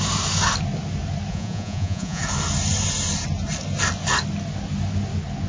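Ikon lock cylinder core being rubbed clean on a cloth: faint scrubbing strokes, two of about a second each and a few short ones about three and a half seconds in, over a low steady hum.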